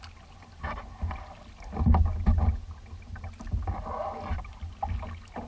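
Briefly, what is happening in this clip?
Kayak paddle strokes in calm water.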